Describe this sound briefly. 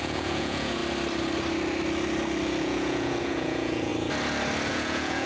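ATV engine running steadily under load, its hum wavering slightly, as it tows a driveway grader's rake through loose dirt and gravel.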